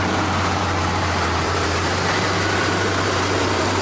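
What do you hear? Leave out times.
Heavy diesel construction machinery running steadily with a deep, constant drone.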